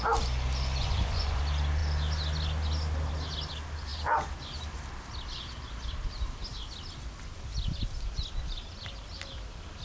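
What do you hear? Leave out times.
Dog barking in short single barks, five in all.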